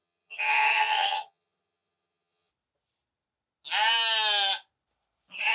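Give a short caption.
Sheep bleating.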